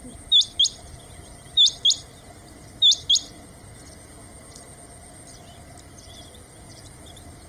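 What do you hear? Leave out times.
Male rain quail calling.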